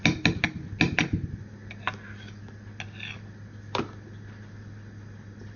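Clear plastic bowls knocked and clattered against a plastic high-chair tray: a quick run of sharp knocks in the first second and a half, then a few lighter taps.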